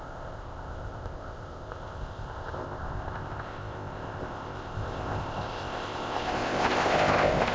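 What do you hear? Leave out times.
Jeep SUV driving fast along a loose dirt trail.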